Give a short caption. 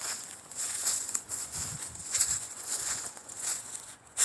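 Footsteps crunching through dry leaf litter and twigs.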